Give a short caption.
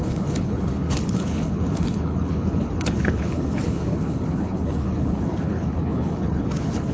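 Steady cabin noise of a jet airliner in flight: a loud low rumble of engines and airflow.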